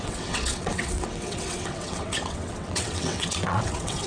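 Close, wet eating sounds: fingers mixing rice and curry on metal plates and open-mouthed chewing, with small smacking ticks throughout and a louder wet mouth sound about three and a half seconds in.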